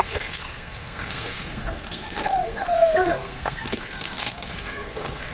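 Leafy greens with thick stalks being handled and stripped by hand, giving crisp rustling and crackling that comes in short bursts and is loudest past the middle. A few short gliding calls are heard near the middle.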